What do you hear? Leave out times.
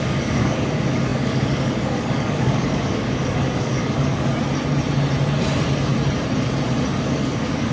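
Steady machinery noise with a low hum from an industrial robot workcell while the robot arm runs its program.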